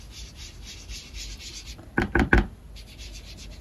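Foam sponge dauber rubbed in short, quick strokes along the edge of a sticky note onto card stock, a faint scratchy brushing. Three quick knocks come a little past halfway.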